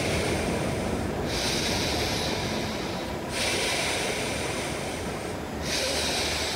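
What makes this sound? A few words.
breathing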